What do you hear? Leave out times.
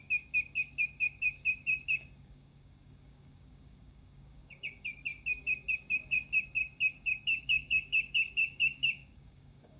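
A duckling peeping.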